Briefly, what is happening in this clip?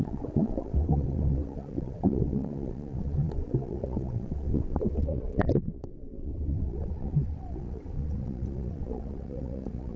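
Muffled underwater noise of water moving and bubbling around a submerged camera, with low rumbling and small knocks.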